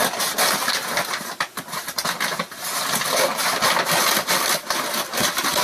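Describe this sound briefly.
Flour being scooped from a bag with a measuring cup and tipped into a stainless steel mixing bowl: the bag rustles and the cup scrapes, with scattered clicks and knocks.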